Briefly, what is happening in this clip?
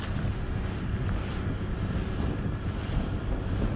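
Rigid inflatable boats running at high speed through chop: heavy wind buffeting on the microphone and rushing spray over a steady outboard-engine drone, with frequent short slaps of the hull on the waves.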